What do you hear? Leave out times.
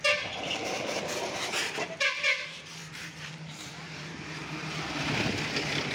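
Street traffic.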